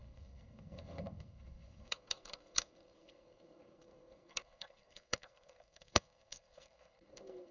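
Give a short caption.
Sharp metal clicks and taps of a jaw puller being fitted onto an engine's crankshaft pulley.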